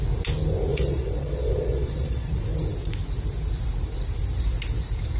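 Sharp metallic clicks from a Smith & Wesson .44 Magnum revolver being loaded, cartridges going into the cylinder and the cylinder turning; the loudest click comes about half a second in, with a few fainter ones after. Behind it, insects chirr steadily in a fast pulsing rhythm.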